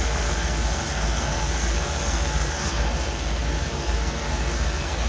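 Steady low rumble of vehicle engines and street noise, with no distinct events.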